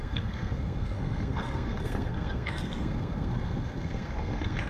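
Steady low rumble of wind buffeting the microphone, with a few faint brief clicks or scrapes in the middle and near the end.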